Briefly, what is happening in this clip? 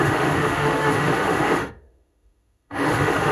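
Small electric Midi sewing machine stitching a zip in short runs.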